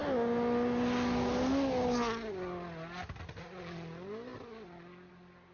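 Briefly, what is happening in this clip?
Hyundai i20 Rally1's turbocharged 1.6-litre four-cylinder rally engine at full attack going past, its note rising and dropping again and again through gear changes and throttle lifts.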